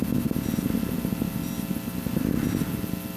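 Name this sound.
rumble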